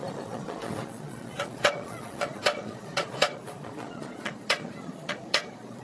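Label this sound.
engine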